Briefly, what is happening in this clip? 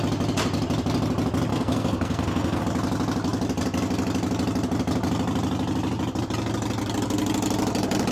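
Harley-Davidson Sportster's V-twin engine running at idle with a loud rattle, like a freight train, dipping slightly in level a couple of times.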